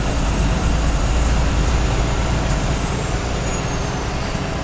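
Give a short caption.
Irisbus Citelis Line diesel city bus heard from inside the passenger cabin while under way.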